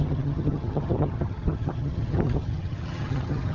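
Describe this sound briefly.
Bass boat running on its outboard motor: a steady low engine hum under wind buffeting the microphone, with irregular thumps as the hull slaps the small waves.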